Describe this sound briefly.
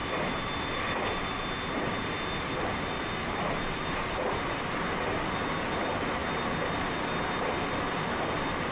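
Onboard running sound of a JR West 223 series 5000 electric train at speed.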